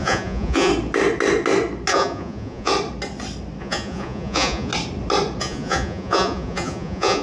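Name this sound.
spoon and pan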